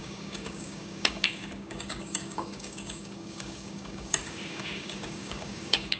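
Snooker balls clicking: a cue tip striking the cue ball and the cue ball knocking into another ball, heard as quick pairs of sharp clicks about a second in and again near the end, with a few single clicks between, over a steady low hum.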